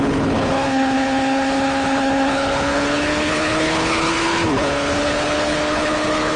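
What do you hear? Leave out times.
Road motorcycle with a very loud exhaust, accelerating hard, recorded right beside the exhaust silencer. The engine note climbs steadily.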